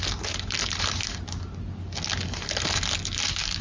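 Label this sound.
plastic bag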